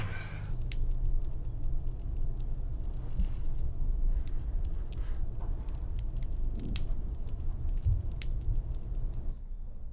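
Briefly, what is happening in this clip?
Kitchen work: scattered clinks and knocks of pots, bowls and metal utensils, irregular and sharp, over a low hum.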